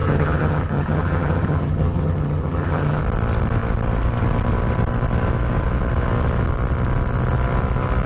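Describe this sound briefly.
Yamaha R15 V2's single-cylinder four-stroke engine pulling hard under acceleration at highway speed, heard from the rider's seat, with heavy wind rumble on the microphone.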